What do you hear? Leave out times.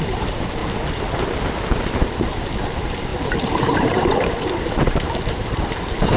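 Scuba breathing heard through the water.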